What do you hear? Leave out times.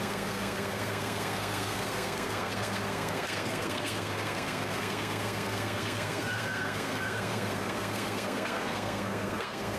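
Engine of a 1955 Bucyrus-Erie 15-B cable shovel running steadily under load as the shovel digs and lifts a full dipper of dirt, with a few short knocks from the machinery.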